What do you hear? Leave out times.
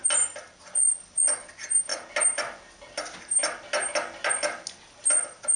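Jointer cutterhead turned slowly by hand, its knives ticking lightly against a straight checking bar laid over the tables.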